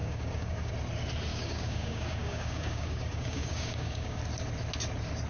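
Scania OmniLink CL94UB city bus heard from inside the passenger cabin: a steady low engine drone with rumble, and one sharp click about five seconds in.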